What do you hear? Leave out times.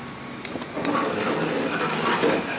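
Steady hum of a JR Hokkaido 733 series electric train standing at the platform.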